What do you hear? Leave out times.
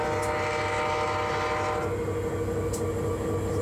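Diesel locomotive air horn heard from inside the cab, sounding a chord in two long blasts.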